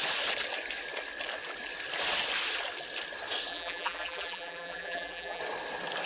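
Night ambience at a waterhole: a steady water-like hiss with a faint high tone and a faint, even high pulsing chirp about three times a second.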